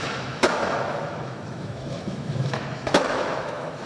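Skateboard wheels rolling on a hard, smooth indoor floor, with three sharp clacks of the board hitting the floor: two close together in the first second and one about three seconds in.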